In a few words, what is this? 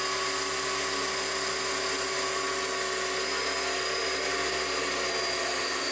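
RC helicopter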